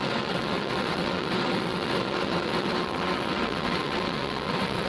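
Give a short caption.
Steady background hum and hiss.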